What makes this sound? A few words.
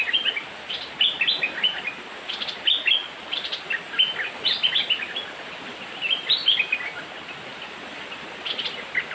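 bulbul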